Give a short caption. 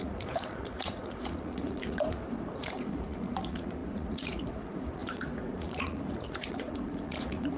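Hands squeezing and folding glossy clear slime, with small sticky pops and clicks.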